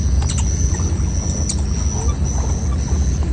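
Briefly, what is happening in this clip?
Outdoor wildlife ambience.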